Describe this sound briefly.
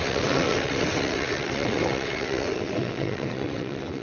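Motorcycle engine running at low speed and idling as the bike comes to a stop, with steady road and wind noise.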